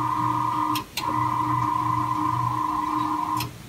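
Electric hospital bed motor running as the bed is lowered to its lowest position: a steady motor whine that cuts out briefly about a second in, runs again, then stops shortly before the end.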